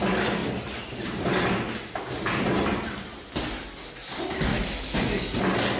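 Boxing gloves landing on gloves, headgear and a padded chest protector during sparring: a run of irregular, dull thumps, some in quick pairs.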